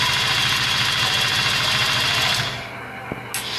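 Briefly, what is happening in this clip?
Toy washing machine's small electric motor turning the drum with a steady hum and whine.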